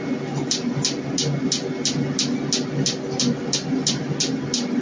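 Q-switched Nd:YAG tattoo-removal laser firing pulses into the skin: faint, sharp snaps at an even rate of about three a second, starting under a second in, over a steady low hum.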